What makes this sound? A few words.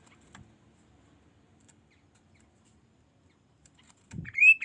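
babbler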